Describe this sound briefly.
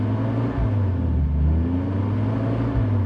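A 1967 Wolseley Sixteen-Sixty's 1622 cc BMC B-series four-cylinder engine is revved from inside the car.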